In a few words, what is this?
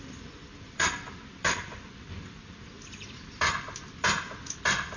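bird pecking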